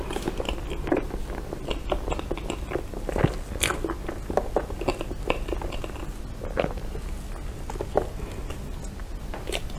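Close-miked eating of soft matcha mille crêpe cake from a spoon: wet chewing with many short, irregular lip smacks and mouth clicks.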